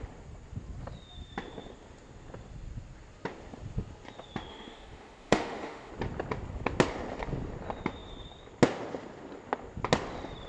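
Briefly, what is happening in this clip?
Aerial fireworks going off.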